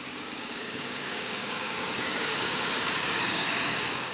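Double-decker bus engine running as the bus pulls away close by, with a faint high whine climbing slightly in pitch. The sound builds to a peak about three and a half seconds in, then starts to fade as the bus moves off.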